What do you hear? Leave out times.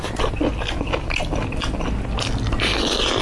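Close-miked eating: a person biting and chewing chicken curry and raw green chilli, with many sharp crunches and clicks following one another.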